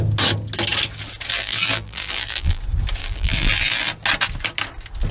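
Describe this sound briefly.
Plastic protective film being handled and fitted over a sandblast cabinet window: irregular crinkling, crackling and scraping, with a few low thumps in between.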